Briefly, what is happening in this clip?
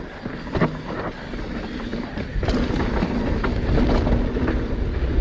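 Mountain bike riding down a rocky trail: tyres on dirt and rock with scattered knocks and rattles from the bike.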